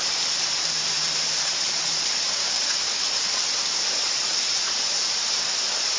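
Torrential thunderstorm rain pouring down on a street and yard: a steady, even hiss that does not let up.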